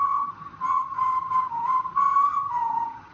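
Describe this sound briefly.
A person whistling a tune in short notes within a narrow range.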